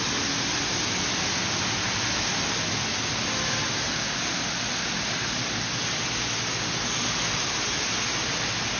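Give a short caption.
Rain falling steadily, an even hiss that holds without a break.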